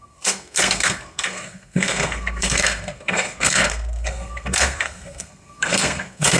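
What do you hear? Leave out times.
Rod hockey game in play: irregular rapid plastic clicks and clacks as the rods are pushed, pulled and spun and the puck knocks against the players and boards.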